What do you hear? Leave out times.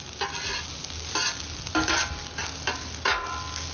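Metal spatula scraping and clacking on a flat-top griddle while stir-frying cauliflower rice and broccoli, with steady sizzling beneath.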